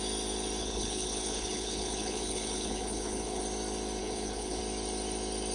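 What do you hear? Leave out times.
Nebulizer air compressor running with a steady mechanical hum, pumping air through the medication cup to make the mist.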